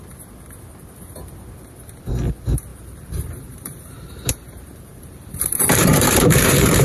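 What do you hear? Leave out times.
Vegetable oil being poured into a heated stainless steel pan.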